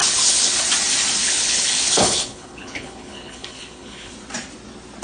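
Kitchen sink faucet running while hands are washed under it. It is turned off a little over two seconds in with a thump, followed by a few faint clicks and a short knock near the end.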